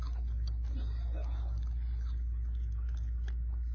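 A raccoon chewing and crunching food close up, a quick run of small irregular clicks, over a loud steady low hum.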